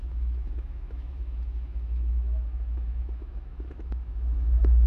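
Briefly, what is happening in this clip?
Handling noise from a handheld camera moving about inside a car.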